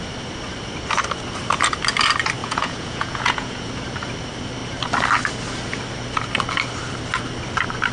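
Plastic Plarail toy train cars clicking and clattering as they are handled, turned over, set down and picked up: scattered sharp clicks in short clusters, the sharpest single click near the end.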